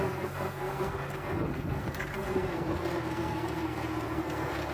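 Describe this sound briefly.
John Deere tractor's diesel engine running steadily under load while driving a rear-mounted rotavator that churns grass and soil.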